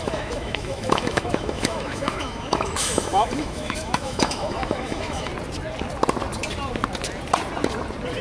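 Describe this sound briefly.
Tennis balls struck by racquets and bouncing on a hard court during a baseline rally.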